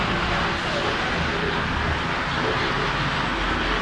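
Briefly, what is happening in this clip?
Model trains running on a model railway layout: a steady running noise from the small locomotive motors and wheels on the track.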